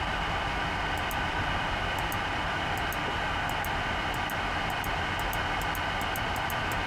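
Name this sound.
machine hum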